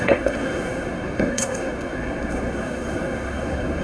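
A few light clicks and taps of small metal safety-razor head parts being handled, the loudest two right at the start, then a couple of faint ticks about one and a half seconds in.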